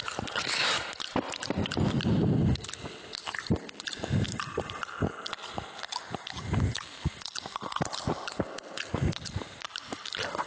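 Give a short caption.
A chocolate Labrador chewing and biting into raw meat and vegetables.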